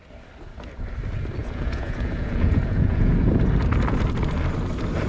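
Wind rushing over the microphone as a mountain bike rolls off and picks up speed on a dirt trail. It starts about half a second in and grows louder.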